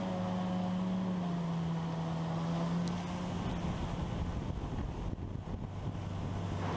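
Engine of a vehicle driving fast over snow-covered lake ice, running steadily with its pitch easing down a little after a second or two. From about three seconds in the engine tone fades under a rushing noise of wind and snow, and it comes back near the end.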